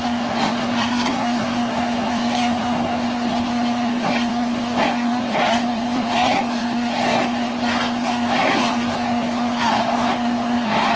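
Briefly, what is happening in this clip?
Steady electrical hum of an outdoor air-conditioning condenser unit running, one low even tone under a fan-like whir.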